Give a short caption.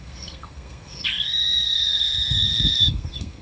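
Common iora in breeding condition calling.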